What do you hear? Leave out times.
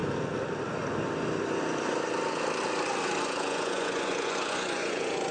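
Small engine of a miniature car on a track, running with its pitch rising and falling as it drives round.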